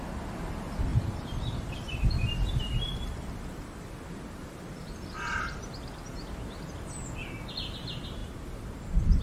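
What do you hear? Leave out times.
Small birds chirping in scattered short calls over a steady outdoor hiss.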